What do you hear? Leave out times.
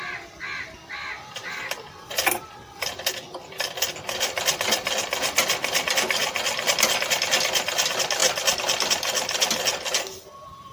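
Domestic sewing machine stitching through cloth.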